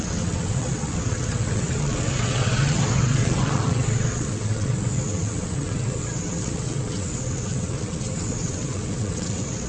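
Steady low rumble with a hiss over it, swelling a little about three seconds in and easing off again.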